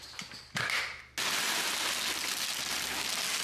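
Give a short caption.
Dry cereal pouring into plastic storage containers: long, steady rattling rushes of pieces pouring in, with pauses between pours filled with separate clicks and knocks of the containers and lids being handled.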